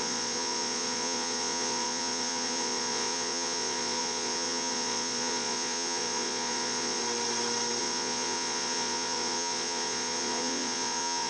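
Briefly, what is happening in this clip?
Blendtec blender switching on and running steadily, grinding dry brown rice into flour: a loud motor whine.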